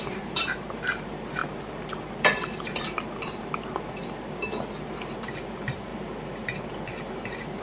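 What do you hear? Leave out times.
Metal fork clinking and scraping against a china plate in scattered small clicks as food is picked up and eaten.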